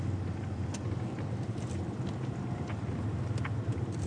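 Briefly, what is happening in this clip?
Cabin noise of a Piper single-engine piston plane rolling out on the runway after landing: a steady engine and propeller drone with a low hum. A few light clicks come through now and then.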